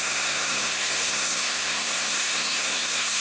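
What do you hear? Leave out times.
Oxy-fuel cutting torch hissing steadily as it cuts through the steel of a scrapped steam locomotive's cylinder block.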